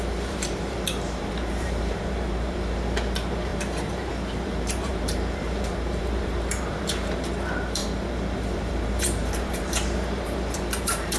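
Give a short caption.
Close-up eating sounds: wet lip smacks, chewing and finger-sucking clicks as fried chicken wing meat is pulled off the bone by hand.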